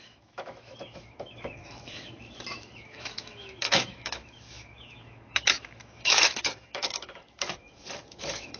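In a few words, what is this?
impact wrench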